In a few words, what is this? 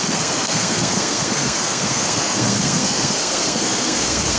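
ambient noise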